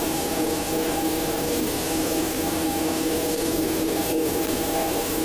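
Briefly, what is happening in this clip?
Robinson R44 helicopter in low flight heard in the cabin: a steady drone of engine and rotors, with a few constant whining tones over an even hiss.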